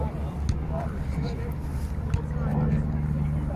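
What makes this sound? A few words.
whistle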